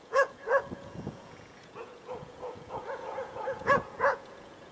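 Domestic geese honking: two pairs of loud honks, one pair just under a second in and another near four seconds, with softer honks between them.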